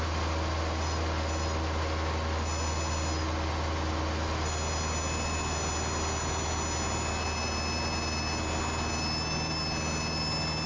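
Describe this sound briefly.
Cessna 162 Skycatcher's four-cylinder Continental O-200 engine and propeller droning steadily in cruise, heard from inside the cockpit as a loud, even low hum.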